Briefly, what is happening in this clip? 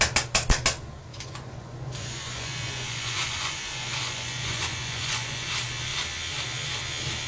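Electric beard trimmer buzzing steadily as it cuts through beard hair on the face.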